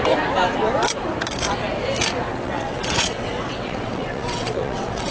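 Steady background chatter of a busy exhibition hall, with a few light clicks and rustles of ink pads and paper flowers being handled on a tabletop.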